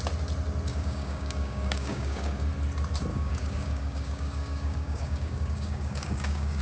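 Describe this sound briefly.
A heavy hydraulic demolition machine's engine runs steadily as it crushes and breaks up debris.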